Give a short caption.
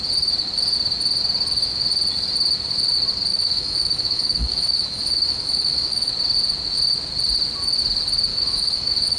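Crickets chirping in a continuous, even, high-pitched trill that pulses rapidly and never breaks.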